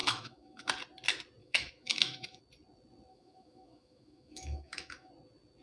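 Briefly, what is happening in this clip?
Crisp fried golgappa shells cracking as they are poked open by hand, with light spoon clicks while potato filling goes in.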